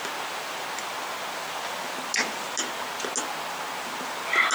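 A few faint, sharp metal clicks, the loudest about halfway through, from a screwdriver working against a Zenith 24-T2 carburettor body as its gasket is eased down flat.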